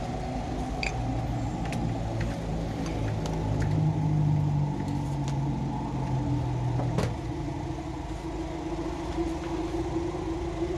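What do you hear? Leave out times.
Drain jetting machine's engine running steadily, its pitch rising and falling as it pumps water down the jetting hose into a blocked drain.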